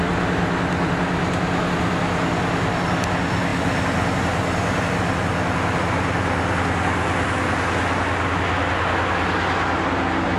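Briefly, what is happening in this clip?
Class 55 Deltic diesel locomotive, its two Napier Deltic two-stroke engines running, drawing into a platform and slowing past.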